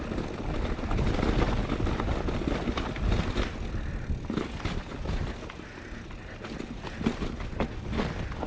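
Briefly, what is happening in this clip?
Scott Spark 950 full-suspension mountain bike rolling down a rocky dirt singletrack: knobby tyres crunching over dirt and stones, with the bike rattling and clicking over bumps throughout.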